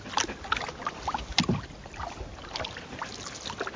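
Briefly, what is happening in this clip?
Canoe being paddled: light splashes and drips of water off the paddle blade, faint and scattered.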